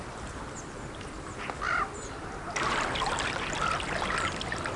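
River current flowing past open water and lapping against the edge of thin ice. It is faint at first, then becomes a fuller, brighter wash about three seconds in.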